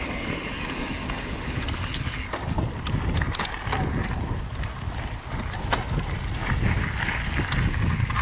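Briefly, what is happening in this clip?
Wind buffeting the microphone, a steady low rumble that swells and eases, with a few scattered clicks.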